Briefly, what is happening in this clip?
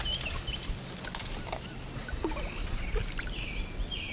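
Branches rustling and twigs snapping, with water sloshing, as a person moves through flooded brush.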